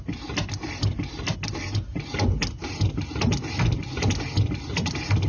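Irregular clicks and light metallic knocks from a clutch pedal being pumped through its travel, working the pushrod of a hydraulic clutch master cylinder on a home-made steel bracket; the loudest knock comes near the middle.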